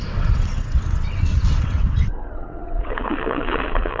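A low rumble on the microphone, then from about three seconds in a hooked fish splashing and thrashing at the water's surface as it is played on the line.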